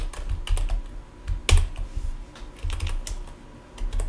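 Computer keyboard typing: a run of irregular keystrokes, with one key press a little under two seconds in louder than the rest.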